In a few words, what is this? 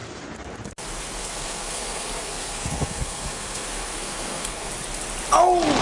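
thunder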